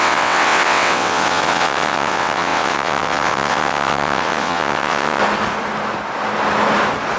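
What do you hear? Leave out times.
Storm soundscape of wind gusting in surges, with a faint steady hum underneath.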